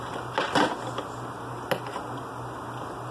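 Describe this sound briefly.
Scattered light clicks and knocks of small items handled on a workbench, among them a spool of solder being set down, over a steady low hum.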